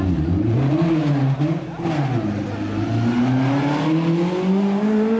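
Ford Fiesta rally car's engine working through a tight chicane: the revs rise and fall a few times in the first two seconds, then climb steadily as the car accelerates hard past close by.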